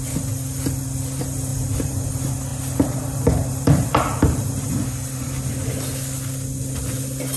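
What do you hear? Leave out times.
Chef's knife cutting a soft sheet cake in a metal baking tray, the blade clicking against the tray.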